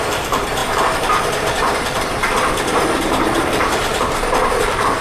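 Coinstar coin-counting machine running, with a steady mechanical rattle of coins passing through it as they are counted.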